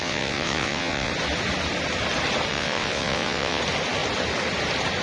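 Steady rush of shallow, muddy flowing water.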